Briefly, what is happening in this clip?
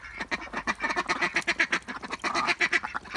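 A small flock of domestic ducks (Indian runners, Appleyards and a Swedish black) quacking and chattering continuously while they feed, many short calls overlapping.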